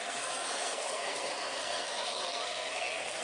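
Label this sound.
aerosol can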